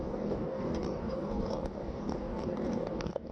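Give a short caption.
Wind rushing over the microphone and tyre and road noise from a racing bicycle ridden at speed, with a steady low hum and many small clicks.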